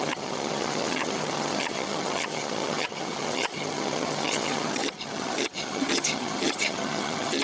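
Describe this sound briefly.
Kitchen knife chopping an onion on a wooden cutting board.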